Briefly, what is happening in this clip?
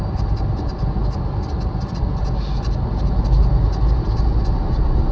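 Low, steady rumble of road traffic and vehicle engines, with many faint, irregular clicks over the top.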